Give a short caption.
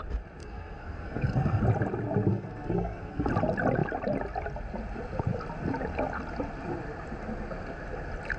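Underwater sound in a swimming pool, heard through a GoPro's waterproof housing: a muffled, steady rush of water.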